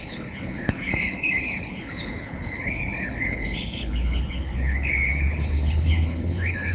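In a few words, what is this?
songbirds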